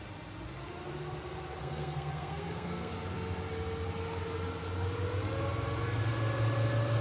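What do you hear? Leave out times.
Twin Suzuki 150 outboard motors driving a speedboat.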